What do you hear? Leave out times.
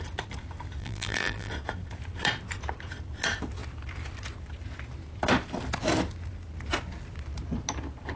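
Scattered clicks and knocks of steel shafts and gears being set into an aluminium moped crankcase.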